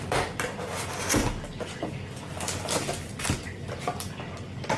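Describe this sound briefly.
A cardboard trading-card box being handled and opened: flaps bending, and foil packs being pulled out and set down, with scattered light taps and rustles.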